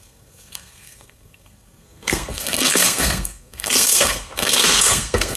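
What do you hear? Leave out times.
Hands squishing and kneading a large mass of soft slime.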